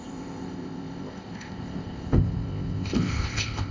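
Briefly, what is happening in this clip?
Small metallic clinks, taps and scrapes with a few short rustling hisses, from hand work with a wrench and bleeder tubing at a Jeep's rear brake bleeder screw during brake bleeding, over a steady low hum.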